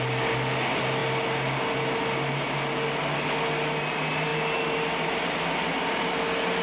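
Twin General Electric F414 turbofan engines of parked Boeing EA-18G Growlers running at ground idle: a loud, steady jet noise with a low hum that slowly rises in pitch over the first few seconds.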